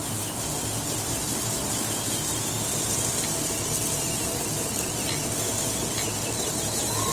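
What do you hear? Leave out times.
Steady whine of an RC crawler's small electric motor and gearbox, with scattered small clicks of loose rocks under its tyres. Faint bird chirps are heard now and then.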